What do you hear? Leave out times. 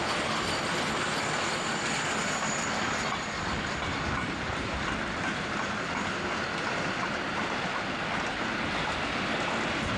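Freight wagons of a steam-hauled goods train rolling past, their wheels clattering steadily over the rail joints.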